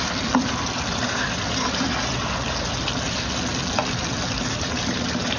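Chicken simmering in its own juices in a nonstick pan, a steady liquid sizzle, with a few light clicks of a spatula against the pan as it is stirred.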